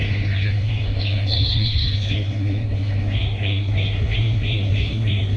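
A bird calling with short repeated chirps: a quick irregular cluster, then a steady run of about three notes a second. Under it runs a steady low mains hum.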